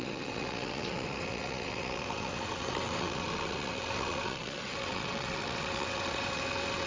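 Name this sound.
truck engine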